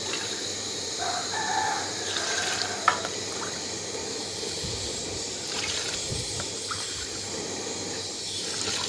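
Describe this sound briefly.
Mutton broth (yakhni) poured from a small steel pot into a large aluminium pot of masala-cooked mutton: a steady splashing pour of liquid, with a few light knocks scattered through.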